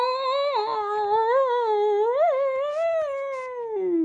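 A person's voice holding one long high note that wavers a little in pitch, without words.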